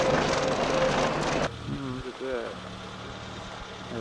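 Suzuki Samurai driving on a dirt road: engine and tyre-on-dirt noise heard from inside the cab. It cuts off suddenly about one and a half seconds in. A quieter steady hum follows, with a brief voice.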